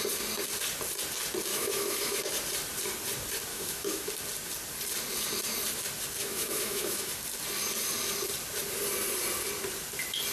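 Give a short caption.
Shaving brush working Cella shaving-soap lather over the cheeks, chin and neck.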